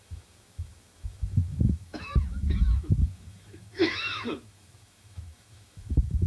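A woman laughing in three short, high bursts, about two seconds in and again at four seconds, over low thumping and rumbling.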